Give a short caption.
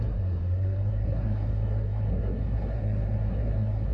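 Pickup truck engine running at a steady low drone while driving slowly over a rough dirt trail, with a few sharp knocks and creaks as the truck rides over bumps.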